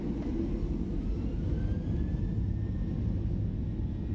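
Boeing 737-800's CFM56 jet engines running, heard as a steady loud rumble inside the passenger cabin while the airliner rolls along the ground, with a faint whine that rises in pitch about one and a half seconds in.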